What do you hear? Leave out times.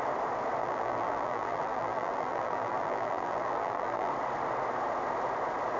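Steady road and tyre noise with engine drone from a car cruising at motorway speed, heard inside the cabin.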